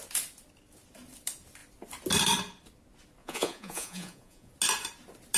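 A metal spoon scraping mascarpone out of a plastic tub and knocking against the tub and a ceramic mixing bowl: scattered clinks and knocks, the loudest about two seconds in and two more near the end.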